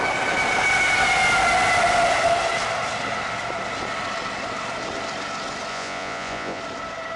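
Intermodal freight train rolling past on the rails, with a locomotive approaching. From about half a second in, a chord of steady high tones rises over the rumble, then sinks slowly in pitch and fades.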